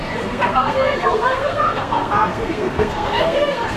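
Nearby pedestrians chatting as they walk: several voices talking, becoming clearer about half a second in, over a steady low city-street background.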